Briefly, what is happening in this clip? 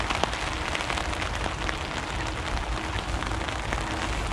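Steady pattering of water on the lake surface, made up of many tiny ticks, with a faint steady hum underneath.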